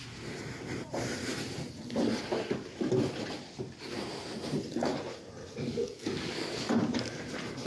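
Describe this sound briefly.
Indistinct voices of people talking in a library, with a few short knocks.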